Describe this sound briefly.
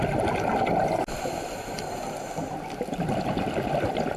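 Scuba regulator breathing heard underwater.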